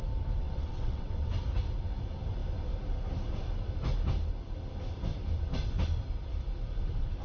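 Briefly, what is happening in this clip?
Passenger train carriage running along the track, heard from inside: a steady low rumble from the wheels on the rails, with scattered sharp clicks and clacks.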